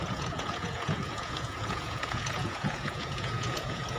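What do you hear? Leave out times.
Rain falling with vehicle engines running in street traffic on a wet road, with scattered taps and knocks.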